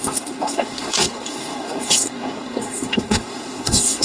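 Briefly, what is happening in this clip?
Cardboard boxes being handled: scattered rustles, scrapes and light knocks of cardboard moved about by hand.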